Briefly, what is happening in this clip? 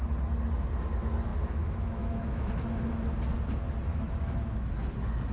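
Freight cars of a long manifest train rolling slowly past, a continuous rumble of steel wheels on rail with clattering from the cars.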